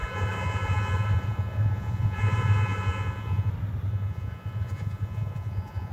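A horn sounds twice, a longer blast and then a shorter one about a second later, over a steady low rumble.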